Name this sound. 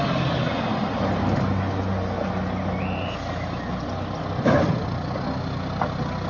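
garbage truck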